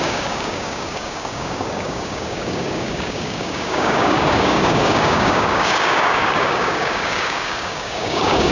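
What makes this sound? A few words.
waves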